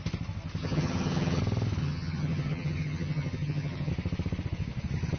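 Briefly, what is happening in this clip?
Single-cylinder Royal Enfield motorcycle engines idling with a steady low thump.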